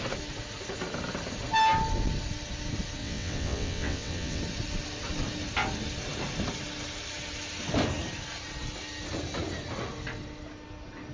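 Firewood processor running: a steady machine drone from the saw and hydraulics while its saw bar finishes a cut through a large log and the log is fed forward. A short, loud high squeal about one and a half seconds in, and several knocks later as the log moves.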